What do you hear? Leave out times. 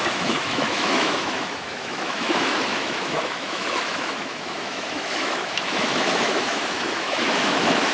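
Small lake waves lapping and washing onto a pebbly shore.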